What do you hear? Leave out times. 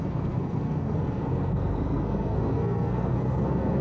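Detroit Diesel Series 60 inline-six diesel of an MCI D4000 coach, heard from on board.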